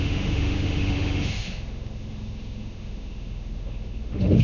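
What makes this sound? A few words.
car wash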